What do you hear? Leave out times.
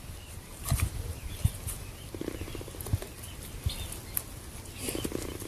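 Goat nosing and eating sliced squash from a plastic bowl: faint snuffling and scattered small clicks and rustles, quiet throughout.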